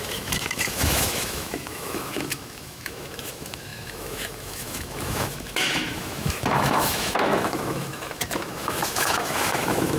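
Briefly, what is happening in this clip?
Handling noise from fitting blue plastic water pipe into brass tee and valve fittings.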